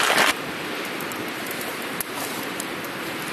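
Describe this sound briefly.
Close hand-handling of cooked bacon slices and a green wooden stick skewer.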